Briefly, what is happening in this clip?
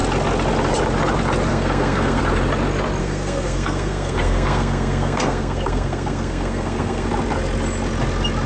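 Mitsubishi BD2 small crawler dozer's diesel engine running steadily under load, with brush and dry grass crackling under the blade and tracks and scattered sharp snaps.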